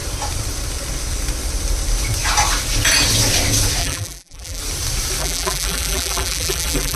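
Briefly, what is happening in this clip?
Grated vegetables and drumstick leaves sizzling in a nonstick frying pan as a wooden spatula stirs and scrapes them, with small scraping and tapping strokes throughout.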